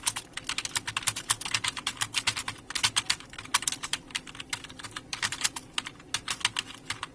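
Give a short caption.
Fast, steady typing on a computer keyboard.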